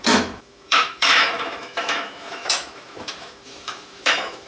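A string of light metallic clinks and knocks, about seven in under five seconds. The loudest comes about a second and a quarter in and rings briefly. They come from the steel lid and the long wire hook of an electric heat-treating kiln being handled.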